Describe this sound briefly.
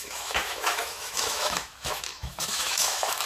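Plastic packaging and the rolled diamond-painting canvas's clear protective film crinkling as they are handled and spread out.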